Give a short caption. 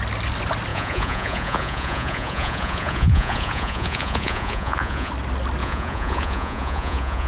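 Small stream trickling faintly under a steady low rumble.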